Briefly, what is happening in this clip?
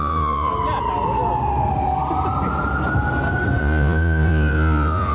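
Emergency vehicle siren wailing on a city street.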